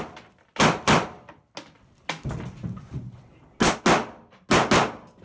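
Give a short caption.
AR-style rifle firing about eight shots, most of them in quick pairs, each shot with a short echo.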